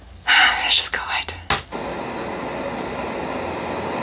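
A woman's breathy whisper about half a second in, followed by a few small clicks, the sharpest near the two-second mark. After that comes a faint, steady hum.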